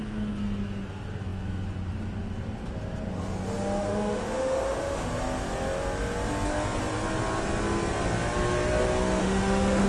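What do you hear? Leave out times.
In-cabin sound of a BMW E46 M3's S54 3.2-litre straight-six racing engine at high revs under full throttle.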